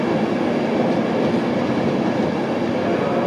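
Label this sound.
passenger train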